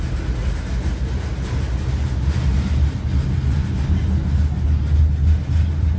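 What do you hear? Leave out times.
Tram running on its rails, heard from inside the passenger car.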